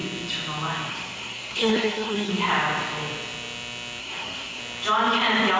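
Steady electrical mains hum under indistinct speech. The speech stops for about two seconds past the middle, leaving the hum alone, and starts again louder near the end.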